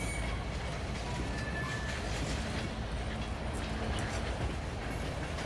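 Freight train of boxcars rolling past at close range: a steady rumble of steel wheels on rail, with scattered clicks and clanks from the wheels and couplers.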